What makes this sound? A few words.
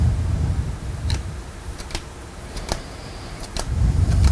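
trading cards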